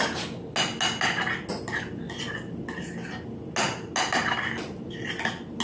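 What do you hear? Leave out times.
A metal spoon or fork clinking and scraping against a glass mixing bowl while a thick egg and mayonnaise spread is stirred, in quick irregular clinks.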